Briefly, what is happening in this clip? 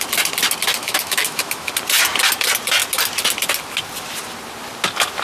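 A gloved hand rubbing leather conditioner into a black leather car seat.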